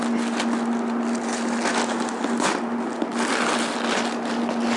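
Plastic courier mailer bag rustling and crinkling as a cardboard shoebox is pulled out of it, with scattered sharp crackles, the loudest about two and a half seconds in. A steady low hum runs underneath.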